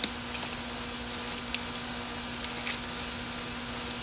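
Steady low electrical hum, with a few faint soft taps and rustles of hands adding potting soil around a tomato seedling in a bucket and pressing it down.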